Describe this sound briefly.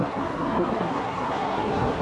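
Irish Rail 071 Class diesel locomotive's EMD two-stroke engine running steadily as it hauls a freight train slowly, mixed with wind noise on the microphone.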